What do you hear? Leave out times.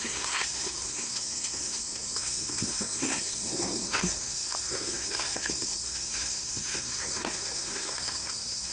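Water sloshing and trickling as hands wash and squeeze crickets in a wok, with scattered splashes and clicks, over a steady high buzz of insects.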